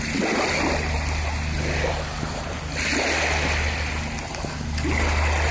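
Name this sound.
waves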